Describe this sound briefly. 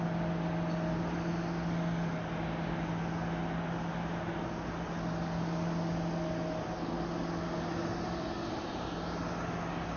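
Long-reach crawler excavator's diesel engine running at a steady speed as it digs sand out of the canal, a continuous low hum over a haze of street traffic.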